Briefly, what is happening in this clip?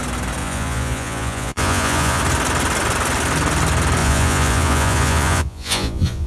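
Old Ford farm tractor's engine running steadily.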